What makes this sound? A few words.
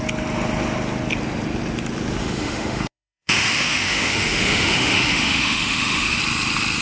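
frying oil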